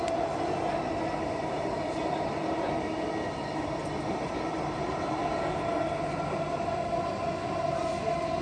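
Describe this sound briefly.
Dubai Metro train running steadily on elevated track, heard from inside the carriage: a continuous rumble with a faint whine that shifts slowly in pitch.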